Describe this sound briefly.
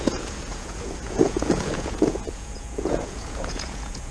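A small hooked fish splashing at the water's surface as it is pulled to the bank by hand, a few short, irregular splashes.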